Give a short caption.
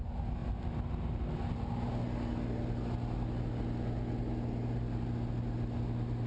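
Steady drone of a small jump plane's engine heard inside the cabin, with wind noise on the microphone.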